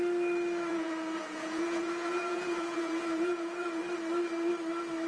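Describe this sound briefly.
Countertop blender running its preset smoothie cycle, blending a smoothie.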